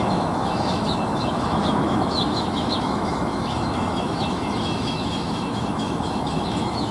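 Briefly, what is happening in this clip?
Steady low outdoor background noise with a bird calling over it.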